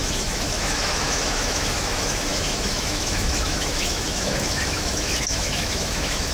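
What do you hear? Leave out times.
Water dripping and trickling inside the wash tub of an Electrolux EWT705WN top-loading washing machine, over a low steady hum.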